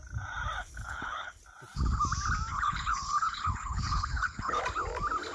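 Many birds chirping and calling together in a dense chorus, over a thin high steady buzz and a low rumble. Everything gets louder about one and a half seconds in.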